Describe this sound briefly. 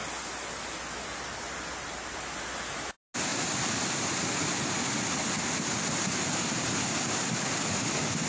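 Muddy flash-flood torrent rushing down a river channel: a steady roar of water.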